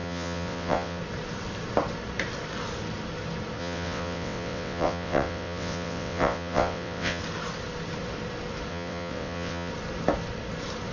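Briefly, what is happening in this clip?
A utensil stirring a thick, sticky mix of glutinous rice and caramelized sugar in a pan for biko, with irregular knocks and scrapes against the pan over a steady low hiss.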